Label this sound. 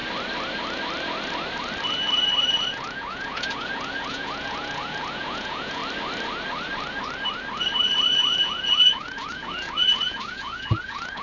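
siren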